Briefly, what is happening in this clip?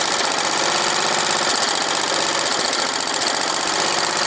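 Small gas engine on a hydraulic log splitter being pull-started.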